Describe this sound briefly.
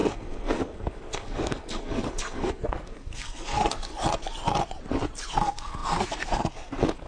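Crushed ice being bitten and chewed close to a clip-on microphone: dense, continuous crunching and crackling.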